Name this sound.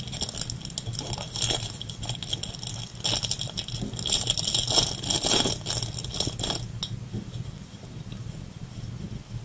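card pack wrapper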